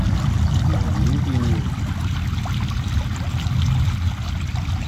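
Water flowing and trickling steadily into a freshly dug earthen pit, with a steady low rumble beneath. A faint voice is heard briefly about a second in.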